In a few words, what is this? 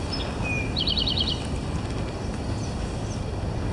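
bird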